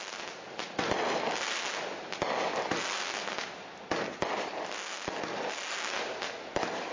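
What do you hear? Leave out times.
Phantom Fireworks Rain of Fire Premier 500-gram, 36-shot cake firing.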